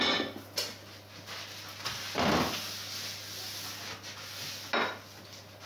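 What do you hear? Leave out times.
Ceramic plate and bowl being handled and set down on a kitchen counter.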